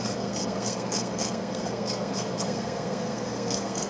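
Kitchen knife scraping the scales off small horse mackerel on a plastic cutting board: quick, short scrapes at about three a second, with a brief pause about three seconds in.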